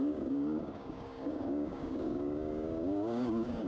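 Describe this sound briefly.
Enduro motorcycle engine under hard throttle, its pitch climbing and falling over and over as the rider works the throttle, with brief drops in loudness as he backs off.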